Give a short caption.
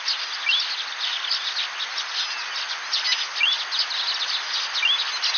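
Weaver birds chirping in quick short calls over a steady high drone of insects.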